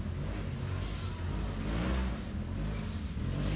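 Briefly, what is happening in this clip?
Side-by-side UTV engine under throttle, its pitch rising and falling repeatedly as it revs up and eases off.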